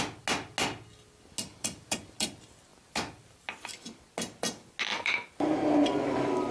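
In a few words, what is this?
hammer on anvil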